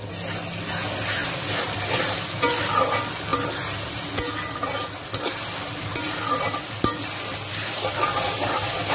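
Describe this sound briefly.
Sliced onions with cumin, coriander, ginger and garlic pastes sizzling in hot oil in a metal kadai, while a spatula stirs and scrapes against the pan.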